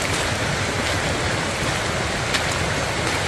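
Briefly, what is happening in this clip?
Steady rain falling, with scattered drops tapping on nearby surfaces.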